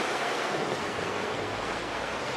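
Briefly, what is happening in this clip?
Ocean surf breaking on rocks and washing into a rocky tide pool.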